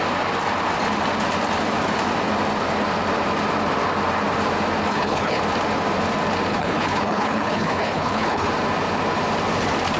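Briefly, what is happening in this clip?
Cabin sound of a moving Scania K230UB Omnilink single-deck bus.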